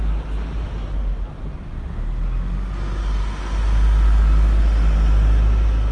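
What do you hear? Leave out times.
City street traffic.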